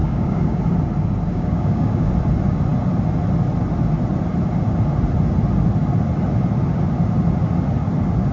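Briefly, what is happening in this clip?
Steady low rushing noise inside a Boeing 777-300ER's cabin in cruise flight, the sound of the jet engines and the airflow.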